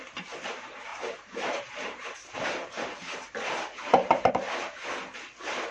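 Hands rubbing and rolling moistened semolina against a wooden platter to form couscous grains: a run of gritty, repeated rubbing strokes. A short, louder clatter comes about four seconds in.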